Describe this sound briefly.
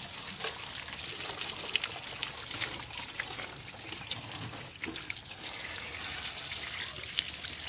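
Water jet from a garden hose spraying onto a car's rusty underbody and suspension, splattering off the metal and dripping onto grass.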